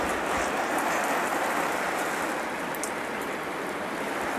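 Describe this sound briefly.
Water spraying from a garden hose, a steady hiss of spray landing.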